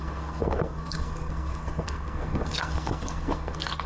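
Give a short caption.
Close-miked eating of a milk cream cake: wet chewing and lip smacking on soft cream, with irregular small crunches from the cookie crumbs in it. A steady low hum runs underneath.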